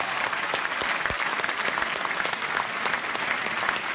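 Large audience applauding: dense, many-handed clapping at a steady level.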